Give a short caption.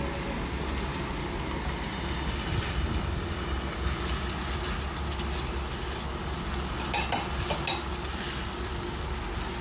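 Bone broth of beef bones and chicken feet at a rolling boil in a stainless steel pot: a steady bubbling hiss.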